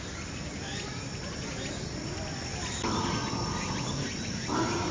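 Insects chirring steadily: a high, even tone with pulsing above it. A faint pitched sound joins about three seconds in.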